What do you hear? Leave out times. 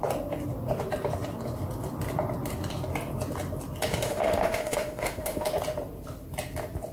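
Pink slime being stirred in a small plastic pot just after the activator went in, as it thickens into slime: irregular small clicks and taps of the stirring against the pot, over a soft rustle.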